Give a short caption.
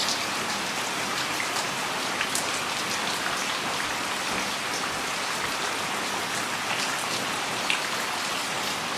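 Steady rain falling on garden leaves and plants: an even hiss with many scattered, sharper ticks of single drops landing close by.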